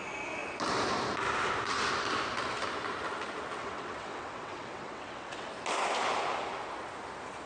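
A football bouncing on a hard tiled floor: a hard first bounce about half a second in, then quicker, weaker bounces dying away, and one more thud about five and a half seconds in. Each impact echoes through the large tiled hall.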